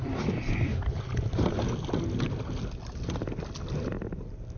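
Wind buffeting the microphone on a fishing kayak, a steady low rumble, with scattered short knocks and water sounds around the boat.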